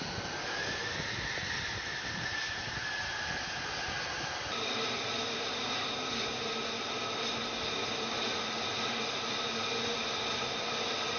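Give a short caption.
An F-35C's Pratt & Whitney F135 jet engine running at taxi power on a carrier flight deck.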